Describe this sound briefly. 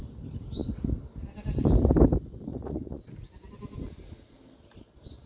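A ewe in labour, giving a series of short, low bleats and groans.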